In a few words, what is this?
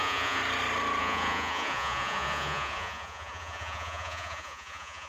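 motorcycle engine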